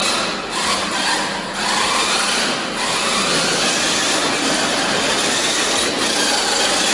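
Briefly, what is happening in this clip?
Toy-grade RC rally car driving: its small electric motor and gear drive whine, rising and falling in pitch as the throttle is worked, over a steady harsh rattle of gears and tyres on a tile floor.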